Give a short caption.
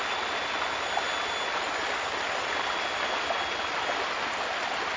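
Shallow river running over rocks.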